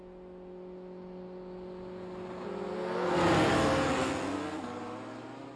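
Motorcycle engine speeding past and away: it swells to its loudest about three and a half seconds in, its pitch drops as it passes, then it fades into the distance.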